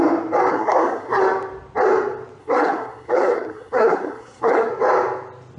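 A dog barking over and over at its reflection in a standing mirror: about a dozen short barks, roughly two a second, that die away near the end.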